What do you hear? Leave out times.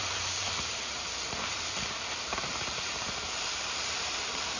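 Oxy-acetylene cutting torch hissing steadily as its flame and oxygen jet burn through steel plate.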